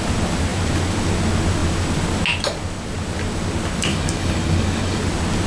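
Steady low hiss of a quiet small room, broken by a sharp click about two and a half seconds in, a second small click just after it, and a fainter tick a second and a half later, as makeup tools are handled on a counter.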